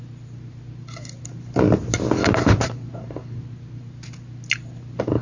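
Plastic pop tube being stretched and squashed, its ridged sections popping in a crackling run about one and a half seconds in, then a single sharp click and a short crackle near the end.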